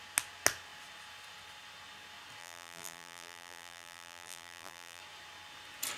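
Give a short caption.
K'nex plastic rods and connectors clicking as they are snapped together and handled: about a dozen sharp, separate clicks at irregular intervals over a faint steady hiss.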